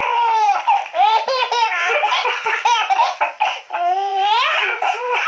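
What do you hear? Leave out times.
A small child laughing hard in repeated high-pitched bursts of giggles and belly laughs.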